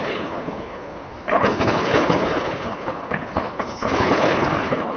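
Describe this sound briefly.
Distant aerial fireworks display.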